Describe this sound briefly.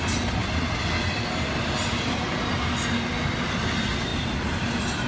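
Double-stack intermodal freight cars rolling past: a steady loud rumble of steel wheels on rail, with a few sharp clicks scattered through it.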